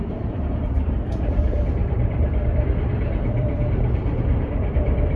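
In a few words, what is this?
cat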